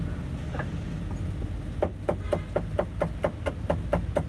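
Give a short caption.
Cleaver chopping crispy roast pork on a wooden chopping board.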